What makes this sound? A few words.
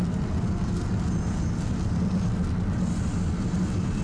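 car interior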